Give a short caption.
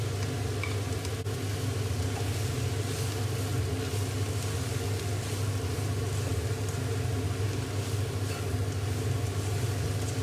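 Vegetables stir-frying in a nonstick wok: sizzling, with scattered scrapes and clicks of a slotted spatula tossing them, over a steady low hum.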